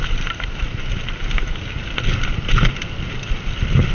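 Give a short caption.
Mountain bike ridden over dirt singletrack: a steady rush of wind and tyre noise, with the bike rattling and knocking over bumps and roots.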